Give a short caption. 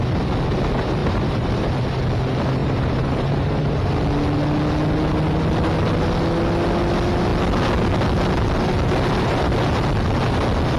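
Motorcycle engine running at road speed under heavy wind rush on the microphone. The engine note rises slowly at times as the bike gathers speed.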